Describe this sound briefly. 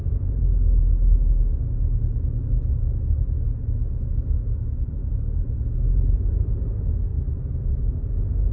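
A vehicle driving slowly over a snow-covered road, heard from inside the cabin: a steady low rumble of engine and tyres, with scattered faint crackles.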